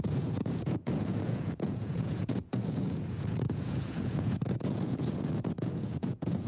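Strong wind buffeting a hand-held camera's microphone: a loud, rough rumble that cuts out for an instant now and then.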